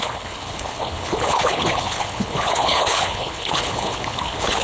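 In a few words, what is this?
boots in water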